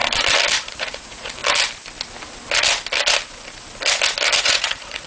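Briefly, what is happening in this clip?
Plastic 3x3 Rubik's cube being turned fast in a speedsolve.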